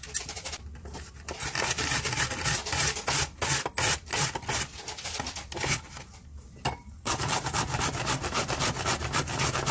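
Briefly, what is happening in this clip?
Zucchini being grated on a Sunkist box grater's metal face.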